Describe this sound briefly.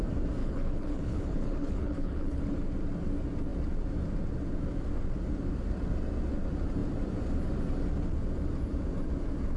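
Steady rumble of a car being driven: low road and tyre noise with a faint steady hum.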